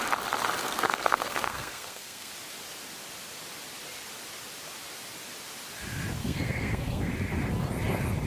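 Rain on umbrellas: a dense crackle of drops at first, then a quieter, steady hiss. About six seconds in, a loud low rumble sets in, with a run of short, evenly spaced sounds over it.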